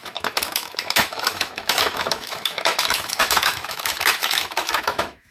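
Stiff clear plastic packaging crackling and clicking as an action figure is handled and worked out of it: a fast, irregular run of sharp clicks and crinkles that stops shortly before the end.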